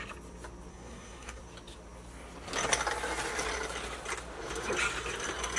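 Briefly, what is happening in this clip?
Wheels and drivetrain of a 1/5-scale Kraken Vekta.5 RC buggy handled and turned by hand: bursts of mechanical ratcheting and rubbing.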